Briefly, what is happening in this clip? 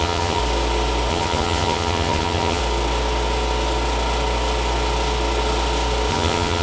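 Window air conditioner running.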